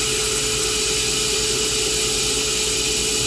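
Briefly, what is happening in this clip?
Hot air rework station blowing a steady hiss of hot air, with a steady hum underneath, heating the Tristar charging IC on an iPad 7 logic board to melt its solder so it can be lifted off.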